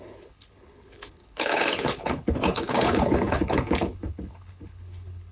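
Rapid clicking and clattering of small makeup items being handled, a dense run for a couple of seconds with a few scattered clicks either side.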